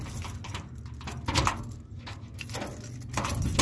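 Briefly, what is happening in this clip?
Keys on a keyring jangling and clicking as a key works the lock of a metal door.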